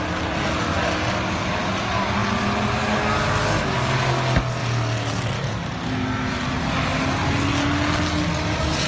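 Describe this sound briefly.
A field of race cars' engines running laps around an oval track, several engines overlapping, their pitch rising and falling as the cars accelerate and pass.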